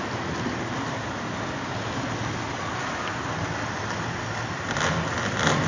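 Large-scale model steam train running steadily along its track with a low, even hum. Two brief louder noises come near the end.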